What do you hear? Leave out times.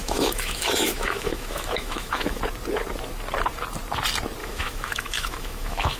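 Close-up eating sounds: a person biting and chewing a large piece of braised meat in red sauce.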